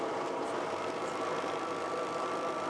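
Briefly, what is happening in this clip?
Lxd2 narrow-gauge diesel locomotive running along the line, heard from beside its cab: a steady engine drone with a few held tones over a rushing noise.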